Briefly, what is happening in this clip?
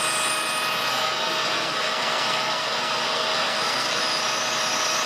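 Colchester metal lathe running at a steady speed with an even gear whine, while a homemade ball-turning attachment cuts a brass workpiece.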